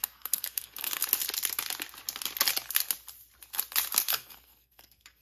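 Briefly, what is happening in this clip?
Thin plastic protective film being peeled off a new iPad, crinkling and crackling.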